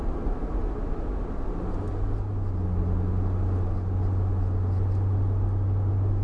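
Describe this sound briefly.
Jaguar XKR's supercharged 4.2-litre V8 heard from inside the cabin while driving, a steady low engine note over road noise.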